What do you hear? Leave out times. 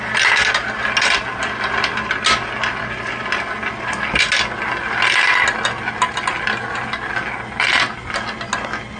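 Glass marbles rolling and clattering down a plastic marble run: many sharp clicks and knocks as they drop from trays into spiral funnels and chutes, over a steady low hum.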